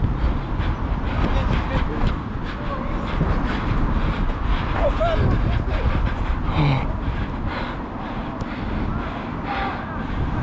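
Wind rumble on a body-worn action camera's microphone during a football match, with the wearer's footfalls on artificial turf as short knocks and players' voices shouting briefly in the distance.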